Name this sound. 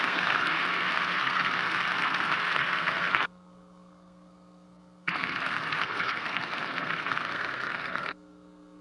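audience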